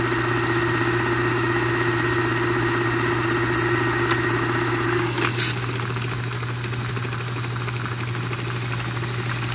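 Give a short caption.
Telex Copyette 1 & 3 cassette duplicator running a high-speed copy: a steady motor hum with a whirring tone from the tape drive.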